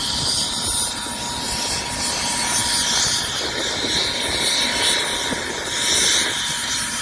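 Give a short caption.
Light sport aircraft idling while holding short, its propeller turning. A steady high-pitched whine sits over the engine, giving it an unusual, turbine-like sound.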